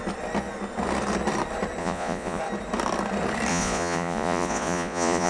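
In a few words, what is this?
hand mixer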